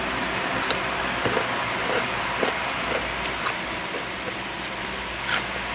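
Cucumber slice being bitten and chewed: a scattered series of short, crisp crunches at irregular intervals over a steady background hiss.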